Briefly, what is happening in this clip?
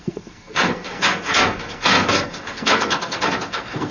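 Irregular knocking and clattering, as of gear being handled at a metal locker, with a few short vocal noises in between.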